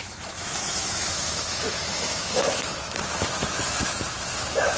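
A decades-old 1992 Stars Over America firework fountain burning, spraying sparks with a steady hiss that comes up within the first half second. A few scattered crackles and pops sound over the hiss.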